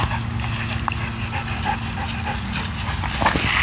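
Silver fox panting with its mouth open, with a sharp click just at the start.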